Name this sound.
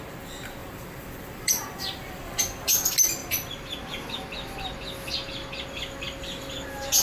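budgerigar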